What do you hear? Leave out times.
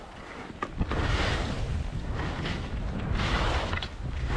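Wind buffeting the microphone during a ski descent.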